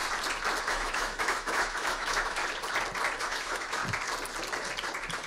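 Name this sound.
applause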